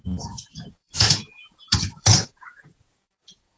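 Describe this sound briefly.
Typing on a computer keyboard: short, irregular runs of a few keystrokes with pauses between them.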